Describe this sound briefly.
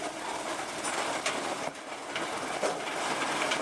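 Industrial wood crusher running under load, a continuous dense grinding with constant cracking and crackling as it shreds waste wood into chips.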